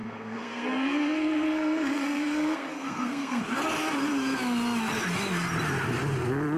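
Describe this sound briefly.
Rally cars driven hard one after another on a tarmac stage.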